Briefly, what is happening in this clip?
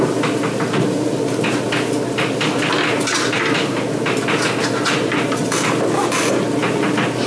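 Chalk on a chalkboard: irregular taps and short scratches as someone writes and draws, over a steady low room hum.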